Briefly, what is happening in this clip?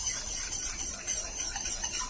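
A wire whisk stirring a thick puree of mashed banana, sweet potato and almond milk in a stainless steel pan: a faint, soft rubbing and scraping.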